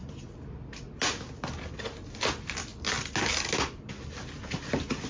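Unboxing packaging being pulled off a new e-bike: a run of sharp crackles, snaps and rustles, the loudest about a second in, thinning out toward the end.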